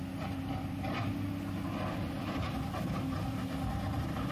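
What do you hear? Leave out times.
Komatsu PC210LC hydraulic excavator's six-cylinder diesel engine running steadily under digging load, with frequent knocks and scrapes as the steel bucket bites into a rocky earth slope.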